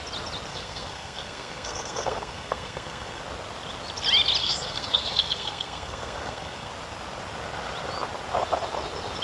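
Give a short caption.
A bird chirping.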